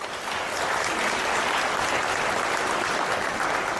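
Theatre audience applauding: dense, steady clapping that builds within the first half second as the orchestra falls silent.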